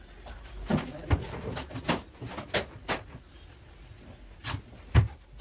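Irregular wooden knocks and clicks from a built-in wooden wardrobe's doors being handled and fitted, about eight sharp strikes, the loudest near the end.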